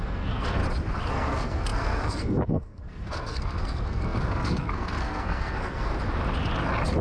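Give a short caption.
Mountain bike ridden fast down a dirt jump trail, recorded on the bike-mounted camera: a steady rush of tyre roar, chassis rattle and wind buffeting on the microphone.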